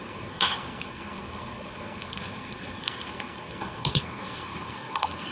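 Sharp clicks against a quiet room: one softer click about half a second in, then two quick double clicks near the end, the loudest sounds here.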